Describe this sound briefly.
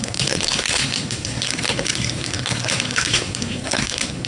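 Strips of small sealed plastic bags full of diamond-painting resin drills crinkling as they are handled and turned over, in bursts with short pauses.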